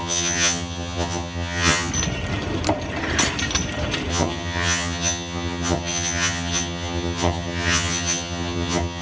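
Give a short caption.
Automatic syrup bottle washing, filling and sealing line running: a quick, uneven run of sharp mechanical clacks and clinks over a steady machine hum.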